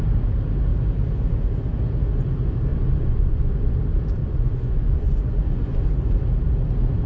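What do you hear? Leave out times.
Steady road and engine noise inside a car's cabin at cruising speed, a low even rumble of tyres and engine, with faint light ticks now and then.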